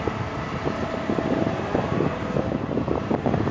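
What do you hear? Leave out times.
CAT 320D hydraulic excavator's diesel engine working under load as it digs and swings.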